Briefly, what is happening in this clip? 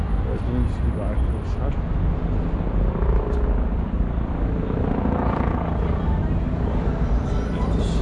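Busy street ambience on a walking camera: a steady low rumble of road traffic.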